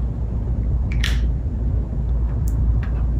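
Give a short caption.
Near-quiet handling with a few faint, short clicks.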